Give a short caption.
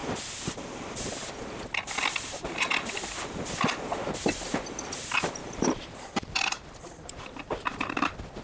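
Metal parts being handled and fitted: an aluminium adapter plate set down onto a gearbox casing over dowel pins, with irregular clinks, knocks and scrapes of metal on metal.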